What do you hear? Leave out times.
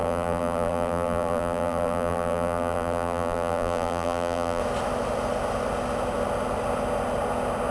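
DB class 294 diesel-hydraulic shunting locomotive running at low speed.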